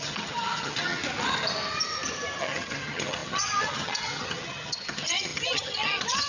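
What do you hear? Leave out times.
A basketball bouncing on a hardwood gym floor amid overlapping voices and shouts of players and spectators.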